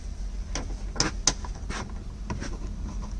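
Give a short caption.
Scattered small clicks, taps and rubbing as a plastic interior cab trim panel and its seat belt are worked into place by hand, over a steady low hum.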